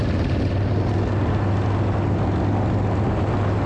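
Motorcycle engine running loudly at a steady speed, with a strong, even low drone and a wash of noise.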